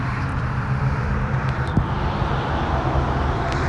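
Steady low outdoor background rumble with a faint hum, and a faint click about two seconds in.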